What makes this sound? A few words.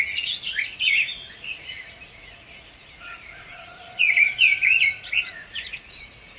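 bird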